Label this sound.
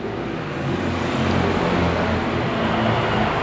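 vehicle engine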